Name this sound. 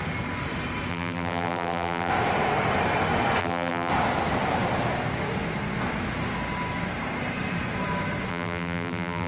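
sawmill carriage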